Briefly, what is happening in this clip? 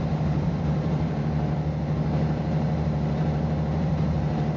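Mercedes-Benz O405GN articulated bus's diesel engine running at a steady, unchanging pitch, with a deep constant hum.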